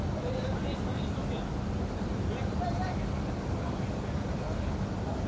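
Steady low hum and rumble of a crowded event space, with faint, scattered voices of the surrounding crowd now and then.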